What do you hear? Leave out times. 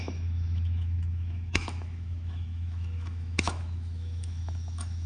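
Scattered metal clicks and clinks of a new retaining pin being fitted at a garden tractor's wheel hub and axle, over a steady low hum.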